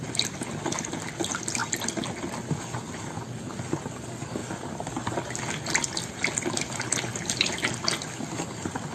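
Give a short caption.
Yellow plastic whisk stirring melted butter into ground almonds in a plastic bowl: faint, irregular liquid sloshing with small clicks of the whisk.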